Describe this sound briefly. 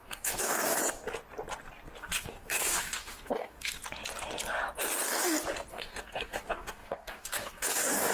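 Close-miked eating of braised beef tendon: biting and chewing, with sticky, wet mouth clicks and smacks in quick succession.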